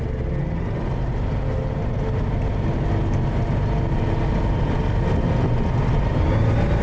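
JMB VL3 light aircraft's propeller engine heard from inside the cockpit, running steadily as the plane rolls along the uphill runway after touchdown, with rumble from the wheels; the sound gets gradually louder.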